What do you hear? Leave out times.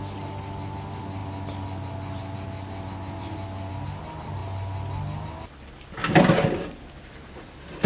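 Cattle mooing.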